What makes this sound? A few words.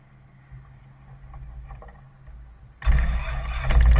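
aircraft engine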